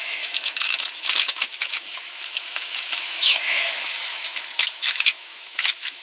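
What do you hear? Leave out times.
Metal parts of a Hyosung GD250N engine's crankcase and a crankcase splitter tool clinking and scraping as they are handled by gloved hands.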